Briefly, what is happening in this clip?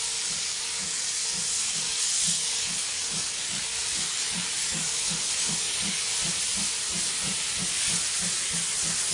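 JNR Class C12 tank steam locomotive C12 66 pulling out.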